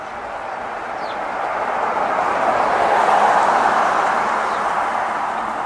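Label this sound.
vehicle, crow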